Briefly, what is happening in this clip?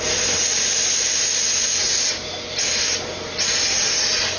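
A steady machine hum.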